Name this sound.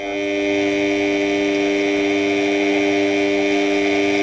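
turntable motor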